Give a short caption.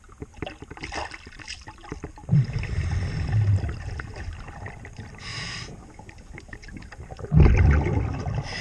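A diver breathing underwater through a scuba regulator: a short hiss on each inhale.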